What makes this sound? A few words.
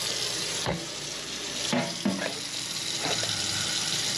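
faucet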